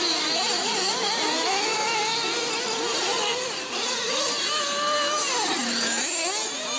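Several nitro RC truggies' small two-stroke glow engines racing. Their overlapping pitches rise and fall constantly as the trucks accelerate and back off around the track.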